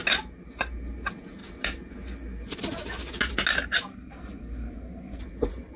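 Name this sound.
knife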